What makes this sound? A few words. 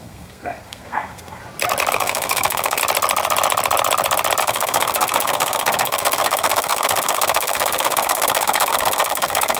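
solenoid engine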